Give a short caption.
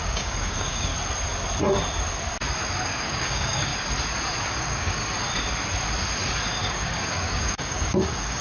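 Insects keep up a steady high-pitched drone.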